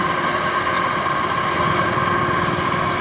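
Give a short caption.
Kubota DC-93 rice combine harvester running while cutting, a steady diesel drone with a high whine over it, growing gradually fainter as the machine moves away.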